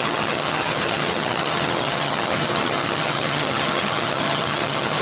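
Heavy rain pouring down, a loud steady hiss that does not let up.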